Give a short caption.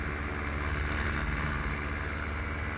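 Solo 210 single-cylinder two-stroke paramotor engine running steadily in flight.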